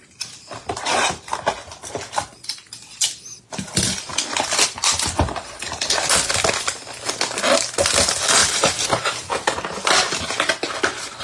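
Wrapping and cardboard of a 2022 Topps Heritage High baseball-card blaster box being torn and crinkled as it is opened: irregular crackling and tearing, sparse at first and busier from about three and a half seconds in.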